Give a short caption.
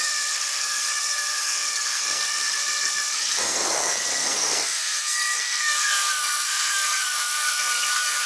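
Metal lathe turning a bar of Grade 5 titanium.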